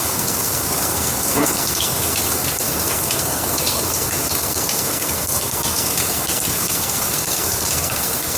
Serre, collège de Saint-Estève, Pyrénées-Orientales, France - Ambiance sous la serre d'horticulture
Preneur de son : Thierry
17 March 2011